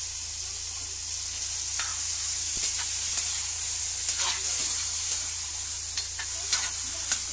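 Chicken pieces sizzling in hot oil in a metal wok, with a steady hiss. From about one and a half seconds in, a metal spatula scrapes and clinks against the wok several times as the chicken is stirred.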